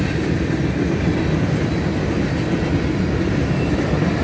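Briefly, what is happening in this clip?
Freight cars of a mixed freight train rolling steadily past close by, the wheels running over the rails in a continuous loud noise.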